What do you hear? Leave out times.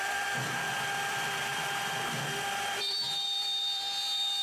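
CNC router spindle running with a ballnose bit cutting into an oak board: a steady whine over a cutting hiss.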